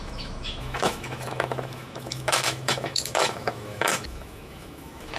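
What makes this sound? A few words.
wood pieces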